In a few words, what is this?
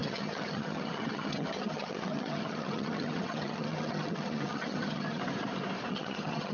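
heavy machinery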